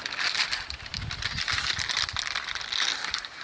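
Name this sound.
plastic bag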